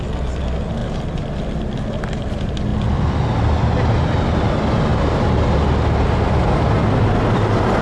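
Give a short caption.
Slow-moving road vehicles passing close by.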